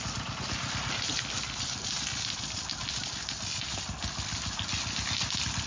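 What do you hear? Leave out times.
A garden hose spraying water onto a water buffalo and wet concrete, with scattered sharp splashes and knocks. A steady low mechanical drone runs underneath.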